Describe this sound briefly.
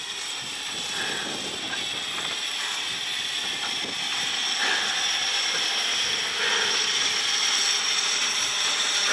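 Henschel narrow-gauge steam tank locomotive hissing steam steadily, with several high tones held in the hiss.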